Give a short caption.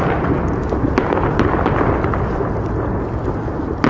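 Aerial fireworks shells bursting: a continuous rolling rumble of booms.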